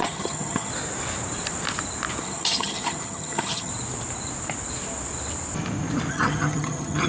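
Running footsteps on a woodland path, irregular sharp steps, over a steady high-pitched buzz of insects that fades about five and a half seconds in.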